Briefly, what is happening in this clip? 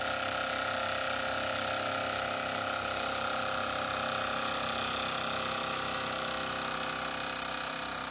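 Wilesco D24 model steam engine running steadily and driving its dynamo, a continuous mechanical running sound.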